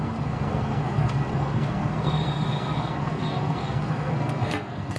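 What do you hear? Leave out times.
Light clicks and taps of a metal tool and tweezers against a feature phone's plastic frame as it is pried apart, four sharp clicks in all, over a steady low mechanical hum.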